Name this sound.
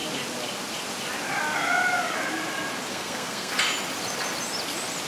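poultry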